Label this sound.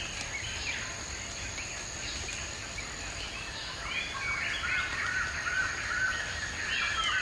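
birds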